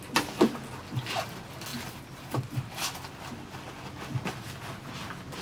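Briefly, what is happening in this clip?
Household handling sounds: irregular light knocks and clicks of objects being moved and set down.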